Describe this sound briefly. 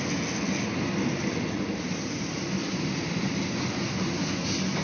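Freight train of open-top coal hopper cars rolling steadily past at close range, a continuous rumble of steel wheels on rail.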